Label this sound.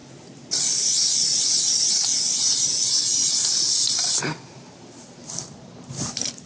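spray can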